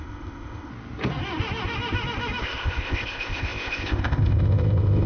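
Propane-fuelled Hyster 60 forklift engine being started. A click about a second in, then the starter cranks for about three seconds. The engine then catches and runs steadily, noticeably louder.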